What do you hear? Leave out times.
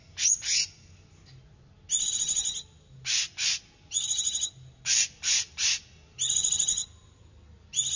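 Orange-bellied leafbird (cucak cungkok) singing in harsh, dense bursts of rapid high chattering notes with short pauses between them.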